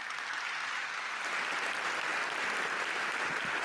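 Audience applauding: a dense patter of many hands clapping that swells over the first couple of seconds and then holds steady.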